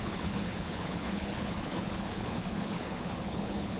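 Bucket wheel excavator's machinery running: a loud, steady mechanical drone with a constant low hum and no change in pace.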